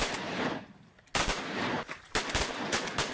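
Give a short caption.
Several shotguns firing fast, overlapping shots at a flock of ducks. The shots come in three volleys with short pauses between them.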